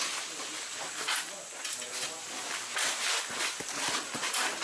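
Plastic nursery bags rustling as soil is scooped into them: three short scraping scuffs about a second and a half apart, over a steady high hiss.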